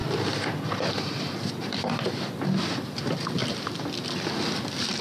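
Cardboard box being opened and unpacked by hand: scattered light knocks and scrapes of the cardboard flaps, with the crinkle of plastic wrapping around the papers inside.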